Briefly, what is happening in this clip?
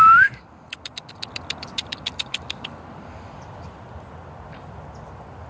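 A person whistles to call a dog.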